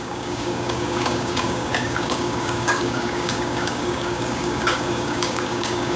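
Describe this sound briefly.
A spoon stirring sour cream into a thick, creamy sauce in a pot.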